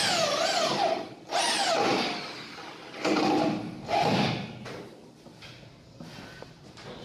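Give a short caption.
Corded electric drill run in several short bursts, the motor's pitch rising and falling repeatedly as the trigger is squeezed and eased off.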